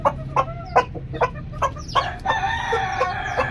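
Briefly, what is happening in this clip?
Crested chickens pecking at a head of lettuce: quick sharp pecking clicks over a steady clucking. A few drawn-out calls rise out of it.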